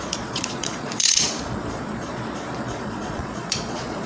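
Snap-off utility knife working at the tape of a cardboard model-car box: a few light clicks, a short sharp scrape of the blade about a second in, and one more click near the end.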